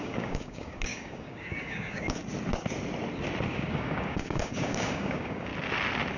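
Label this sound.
fireworks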